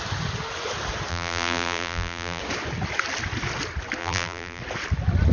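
Small waves lapping on a sandy shore, with wind buffeting the microphone in gusts, strongest near the end.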